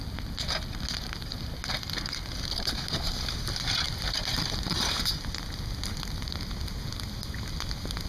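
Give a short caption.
Wood campfire crackling, with irregular sharp pops over a steady low rumble.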